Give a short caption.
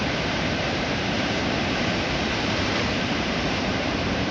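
Ocean surf breaking on the shore, a steady rush of water.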